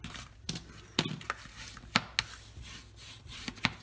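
Hands pressing and smoothing a sheet of cardstock just folded in half, creasing the fold flat: soft paper rubbing with several sharp light taps and clicks scattered through.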